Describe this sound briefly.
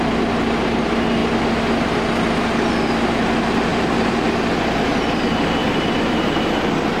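Diesel engine of a 2013 Toyota passenger van idling steadily, an even hum with a constant low drone.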